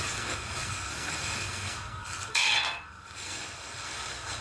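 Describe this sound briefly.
Cooking sounds: metal pots and utensils clinking and knocking.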